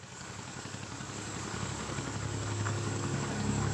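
Tandem-rotor CH-47 Chinook helicopter flying, its rotors and engines making a steady drone with a rapid rotor beat. It starts abruptly and grows steadily louder.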